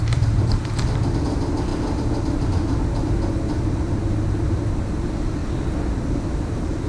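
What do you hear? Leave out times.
A steady low mechanical hum, with a few short sharp clicks.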